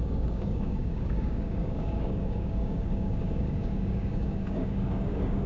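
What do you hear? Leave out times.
Single-engine ski-equipped light aircraft's piston engine and propeller running steadily as it taxis on skis across glacier snow, heard from inside the cabin as a loud, even drone.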